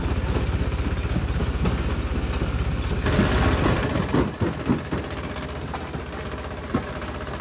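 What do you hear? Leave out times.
Stone jaw crusher running with a steady low drone, rock knocking and cracking between its jaws.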